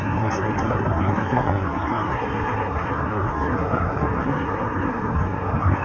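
Steady road and engine noise heard inside a car's cabin at highway speed: an even rushing rumble, heaviest in the low range.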